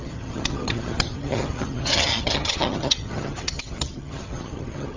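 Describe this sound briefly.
Plastic LEGO bricks clicking and snapping together in the hands, with small pieces rattling and being shuffled across the tabletop in several short flurries, over a steady low hum.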